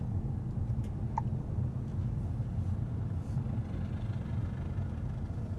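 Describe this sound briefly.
Car engine and road noise heard from inside the car as it drives along and slows.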